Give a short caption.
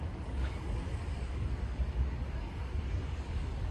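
Steady low outdoor rumble like road traffic.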